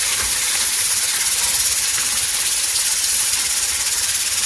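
Sliced onions sizzling as they are tipped into hot coconut oil in an aluminium pan: a steady frying hiss.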